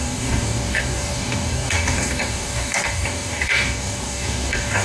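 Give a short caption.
Small sharp clicks and taps of Lego plastic parts as a toy garbage cart is worked on a Lego model garbage truck's cart tipper and knocked into the hopper. The clicks come irregularly, a few of them sharper than the rest.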